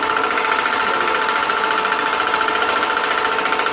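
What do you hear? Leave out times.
Film projector running with a steady, rapid mechanical clatter and a motor hum, the sound of an old silent home movie being projected while it is re-filmed.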